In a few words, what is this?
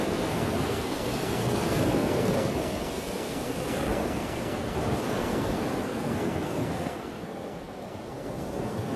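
wind and surf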